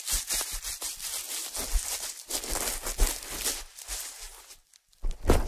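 Bubble wrap crinkled and crumpled in the hands close to the microphones, a dense run of small crackles. The sound breaks off into silence for a moment about four and a half seconds in, then starts again louder near the end.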